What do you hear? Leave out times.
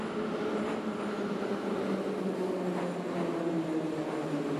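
Soviet-built 81-717/714.5 'Nomernoy' metro train pulling into a station. Its traction motors whine in several tones that fall steadily in pitch as the train slows, with occasional clicks from the running gear.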